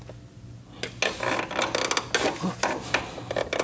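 Ratchet wrench clicking in quick, irregular runs as a spin-on oil filter is snugged up, starting about a second in.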